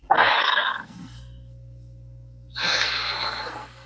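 A man breathing out hard twice, about two and a half seconds apart, with the effort of a deep shoulder and pec stretch.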